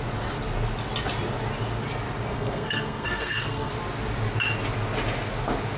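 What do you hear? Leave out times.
Wooden spatula stirring a thick masala with curd in a steel kadai, scraping and knocking against the pan as it is kept moving briskly. Scattered clicks and knocks run through it.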